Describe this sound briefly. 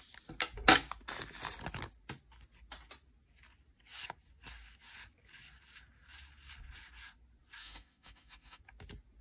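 Yu-Gi-Oh! booster packs being torn open by hand.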